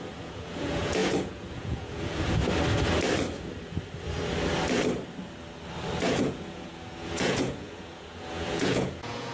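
Pneumatic brad nailer firing into a wooden cabinet panel, seven sharp shots spaced one to two seconds apart as it is moved along the edge.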